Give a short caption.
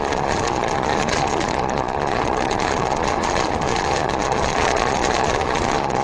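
Loud, steady rushing noise picked up by a bicycle-mounted camera while riding: wind over the microphone and tyres on a wet road, unchanging throughout.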